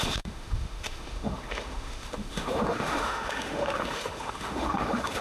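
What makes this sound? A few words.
boat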